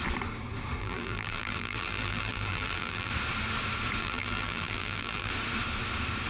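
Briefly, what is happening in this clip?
Wind rushing over a helmet-mounted camera and longboard wheels rolling on asphalt at downhill speed: a steady noisy rush with occasional sharp clicks.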